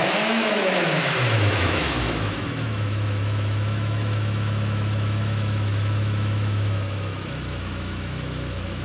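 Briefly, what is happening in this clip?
VW 1.8T turbocharged four-cylinder engine, swapped into a MK3 Golf and freshly started, idling.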